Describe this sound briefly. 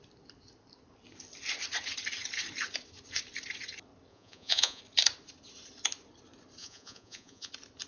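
Gloved hands handling soft cornstarch and condensed-milk dough, pinching, squishing and shaping it into a small ball. Many small clicks and squishes.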